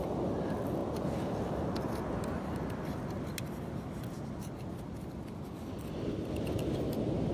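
A metal blade scraping and picking at dried clay around a fossil lobster, with scattered small clicks, over a steady low rumble.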